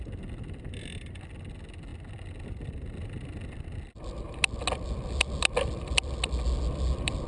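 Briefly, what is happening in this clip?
Wind rumbling on the microphone and tyre noise as a bicycle rolls along paved road.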